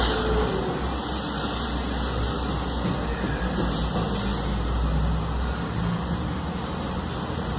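A steady low rumble under a background hiss, its lowest part easing a little about five and a half seconds in.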